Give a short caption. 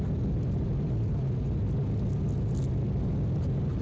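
Jet airliner cabin noise in flight: a loud, steady low rumble of the engines and rushing air, heard from inside the cabin.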